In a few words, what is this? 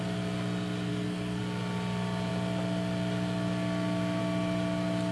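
mains hum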